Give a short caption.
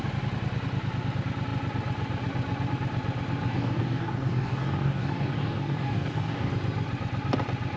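Triumph Bonneville T120's 1200 cc parallel-twin engine idling at low speed, with a few short rises in revs.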